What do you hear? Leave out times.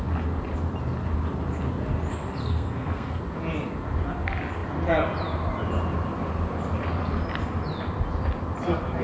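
Footsteps on loose gravel, with scattered sharp clicks of stones over a steady low background rumble and faint indistinct voices.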